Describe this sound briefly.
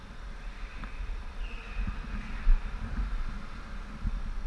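Motorcycle engine idling: a low, uneven rumble.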